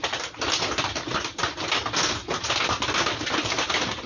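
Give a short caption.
Rain falling on a greenhouse's corrugated plastic roof and walls: a dense, irregular run of fast drop ticks.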